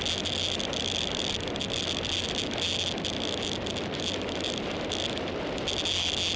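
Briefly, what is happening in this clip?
Steady low drone of a moving road vehicle, with an insect chorus shrilling in a high steady band over it.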